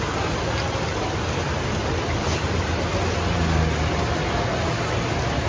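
Steady heavy rain on a wet road, with the low steady drone of vehicle engines climbing the steep hairpin, a loaded cargo truck among them.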